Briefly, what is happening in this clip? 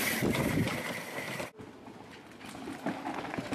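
Downhill mountain bikes coming down a rocky dirt race course: tyres scrabbling and skidding on dirt and rock, with the bikes knocking and rattling.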